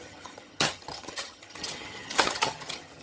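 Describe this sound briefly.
Clear plastic shrink wrap being picked at and peeled off a cardboard phone box: crinkling and crackling.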